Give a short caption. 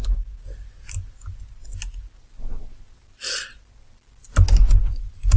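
Typing on a computer keyboard: irregular key clicks in two long runs.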